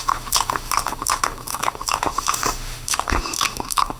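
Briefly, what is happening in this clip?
Human mouth sounds, a fast run of tongue and lip clicks, pops and smacks, made into hands cupped around the mouth right at a microphone, with the cupped hands giving them a hollow tone.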